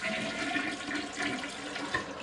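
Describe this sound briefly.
Toilet flushing.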